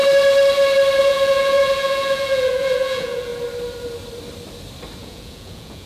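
A geared steam locomotive's whistle blows one long, loud note that sags slightly in pitch and dies away about three seconds in. After it, freight cars are heard rolling over the rails more quietly.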